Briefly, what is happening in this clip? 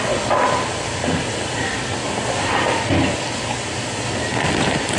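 Irregular knocks, clicks and rustles of close handling near the phone's microphone, about six of them, while grapes are being eaten, over a faint steady hiss.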